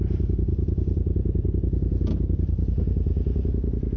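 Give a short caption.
Polaris RZR side-by-side's engine running steadily, with scattered sharp clicks and knocks over it.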